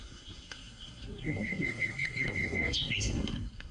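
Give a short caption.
Small birds singing.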